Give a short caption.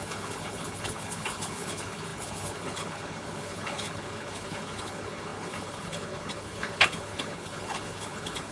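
Philips D180 tumble dryer running: a steady motor hum as the drum turns the laundry.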